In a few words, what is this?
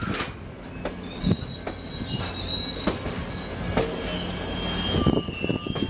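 train wheels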